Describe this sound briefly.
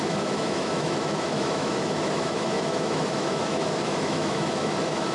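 Steady drone of a Cessna P210R's engine and propeller in cruise flight, an even noise with faint steady tones that does not change.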